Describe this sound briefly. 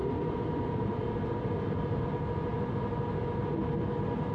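Steady running noise inside a moving electric S-Bahn train.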